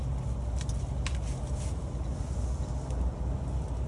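Wood fire burning in a small camp stove: a steady low rumble with two short crackles about a second in.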